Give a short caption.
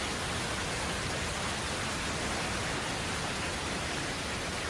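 A fast river swollen with meltwater rushing in a steady, loud wash of white water.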